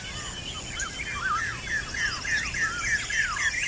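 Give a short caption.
Wild birds calling in a busy chorus of short, quickly repeated chirps that builds up and comes and goes.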